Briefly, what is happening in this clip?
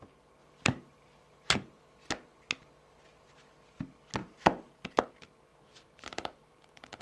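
Deck of tarot cards handled by hands with long fingernails.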